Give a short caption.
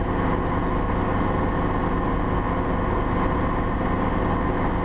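Schweizer 300CB helicopter in flight, heard from inside its door-off cabin: the four-cylinder Lycoming piston engine and rotors drone steadily, with several held tones over a rushing noise.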